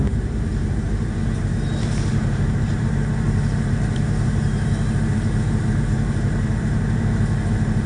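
Car engine and road noise heard from inside the moving car, a steady low hum.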